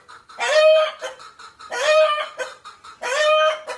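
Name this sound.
chicken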